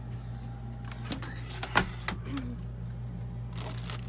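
A sharp click about halfway through, with a few lighter knocks around it, as a bathroom cabinet door is opened and things inside are handled, over a steady low hum.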